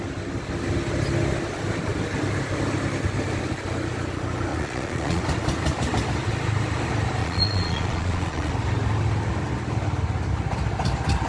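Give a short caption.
Công nông farm truck's single-cylinder diesel engine running steadily with a chugging beat as the loaded truck drives along.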